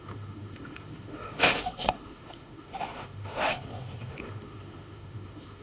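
Small plastic glue bottle handled and squeezed: two sharp clicks about one and a half seconds in, then two softer crackling squeezes about a second later.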